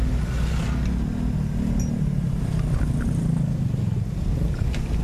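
Low, steady rumble of a vehicle driving along a road, with a few faint ticks near the end.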